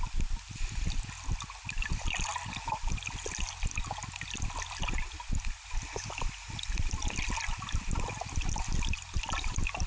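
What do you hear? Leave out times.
Underwater sound picked up by a submerged camera: a steady watery hiss with scattered clicks and crackles.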